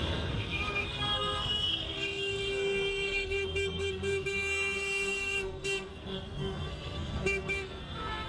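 Street traffic with a vehicle horn: one long, steady honk held for about four seconds starting about one and a half seconds in, then a second, short honk near the end.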